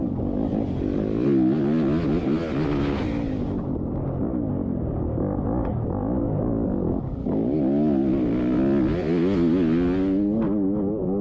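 Off-road motorcycle engine running hard under a constantly changing throttle, its pitch rising and falling over and over. Two long spells of hiss lie over it, in the first half and again near the end.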